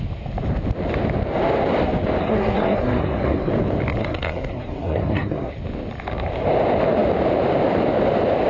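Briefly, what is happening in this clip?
Wind rushing over an action camera's microphone in paraglider flight.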